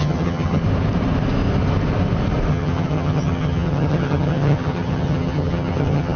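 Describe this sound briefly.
Vehicle cabin noise while driving on a snow-covered road.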